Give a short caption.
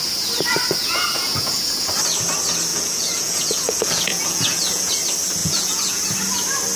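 Spatula stirring thick ube cake batter in a bowl: scraping and light tapping against the bowl over a steady hiss, with a few short clusters of quick knocks.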